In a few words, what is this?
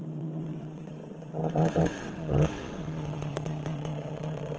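chainsaw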